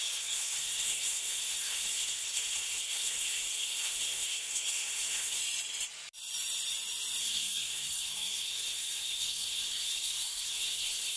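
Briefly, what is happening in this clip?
Electric angle grinder cutting a groove into a masonry wall to chase in concealed wiring, its motor whine wavering as the disc bites into the brick.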